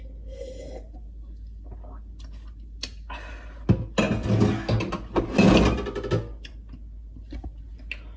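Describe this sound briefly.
A person gulping down a drink in one go.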